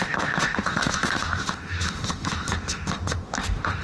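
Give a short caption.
A plastic stir stick scraping and clicking around the inside of a small plastic mixing cup, stirring resin with a pinch of foam dust.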